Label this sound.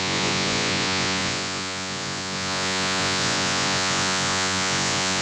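stream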